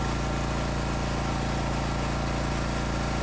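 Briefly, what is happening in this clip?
Champion 100520 inverter generator engine running just after starting.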